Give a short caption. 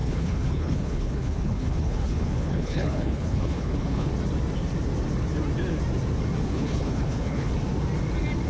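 Steady rushing noise of a river rapids ride's water channel with rumble on the camera microphone, and indistinct voices.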